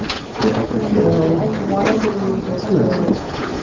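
Indistinct, quiet talk of students' voices in a classroom, low murmured speech with no clear words.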